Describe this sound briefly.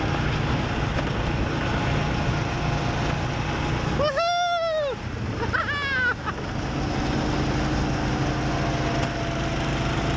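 Go-kart engine running steadily at speed, heard from on board the kart.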